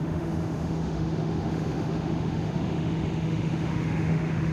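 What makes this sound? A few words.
vehicle engine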